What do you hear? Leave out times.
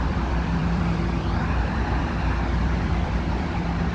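Steady low hum with a held tone from an EXO commuter train of Bombardier multilevel coaches standing at the station, its locomotive and coach equipment running.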